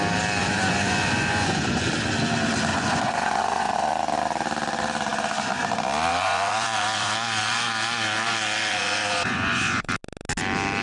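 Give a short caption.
Small off-road buggy and ATV engines racing: engines buzzing and revving up and down through the gears as the vehicles drive past, with sudden changes in the sound where shots are cut together.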